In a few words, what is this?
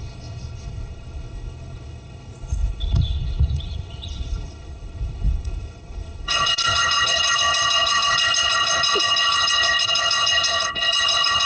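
level crossing bell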